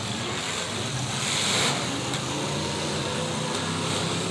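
Several demolition derby pickup trucks' engines running and revving together in a dirt arena, swelling louder for a moment just under two seconds in.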